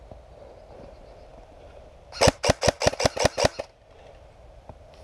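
Airsoft electric rifle firing a quick string of about ten shots in just over a second, each a sharp crack.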